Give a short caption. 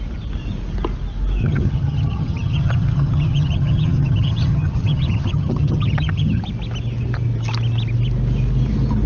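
Pekin ducklings peeping: a scattered chorus of short, high peeps.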